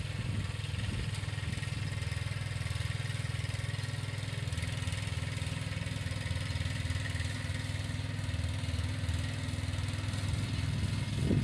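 Ride-on lawn mower engine running steadily as it cuts grass, a low even hum. A louder, uneven low rumble comes in near the end.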